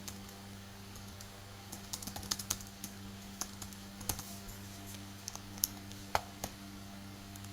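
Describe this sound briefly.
Computer keyboard typing: irregular keystroke clicks.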